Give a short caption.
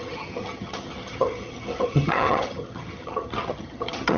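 Knocks and bumps of a wooden kitchen step stool being carried and set down at the sink, with a child climbing onto it; several separate knocks.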